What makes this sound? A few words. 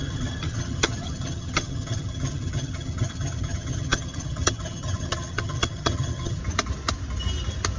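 street traffic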